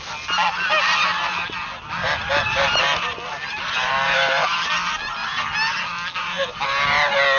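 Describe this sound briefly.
A flock of domestic geese honking loudly and continuously at close range, many calls overlapping with no pause.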